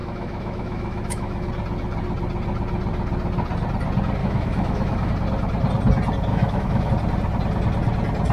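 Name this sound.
boat engine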